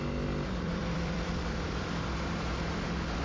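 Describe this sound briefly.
A 2020 Kawasaki Z650's parallel-twin engine running under way, its note holding steady with a few small rises and falls in pitch, over constant wind rush on the microphone.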